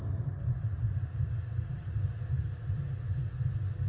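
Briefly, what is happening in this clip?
A deep, steady low rumble from a designed soundscape.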